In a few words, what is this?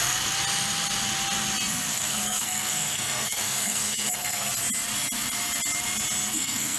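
tile saw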